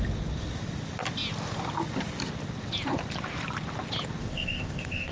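Water sloshing and splashing in short, irregular strokes as an angler floating in an inner tube paddles across the reservoir, over a steady low wind rumble on the microphone.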